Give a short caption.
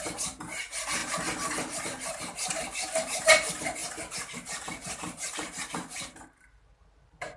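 Shinto saw rasp filing a clamped strip of horn in quick back-and-forth strokes.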